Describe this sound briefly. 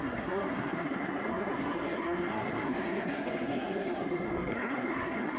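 G scale model train, a diesel locomotive pulling tank cars, running past on the track: a steady rolling and motor noise.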